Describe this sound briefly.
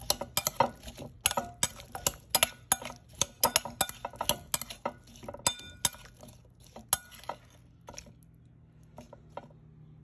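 A metal spoon clinking and scraping against a bowl while tossing cubed cucumber in a soy dressing. A few separate knocks come first.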